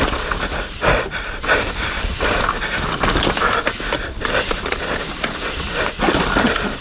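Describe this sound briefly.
Mountain bike descending rough dirt singletrack: tyres on loose soil, the bike rattling over bumps and wind on the microphone, with the rider breathing hard.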